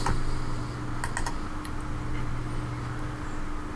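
A couple of faint, quick clicks at the computer about a second in, over a steady low electrical hum.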